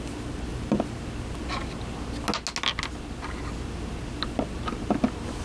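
Small clicks and knocks of a plastic dropper bottle being handled and set down on a wooden tabletop: one click about half a second in, a loud cluster of knocks about two and a half seconds in, and a few light ticks near the end.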